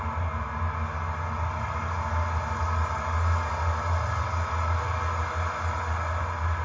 metal railing in Tampere Finland 2